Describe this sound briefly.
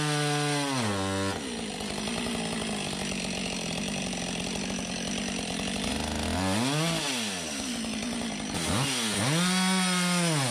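Husqvarna 555 two-stroke chainsaw with a 24-inch bar running at full throttle, bucking log rounds, its engine pitch wavering as the chain bites.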